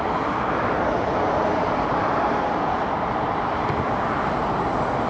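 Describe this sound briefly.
Motorway traffic passing below: heavy lorries and cars with a steady rush of tyre and engine noise.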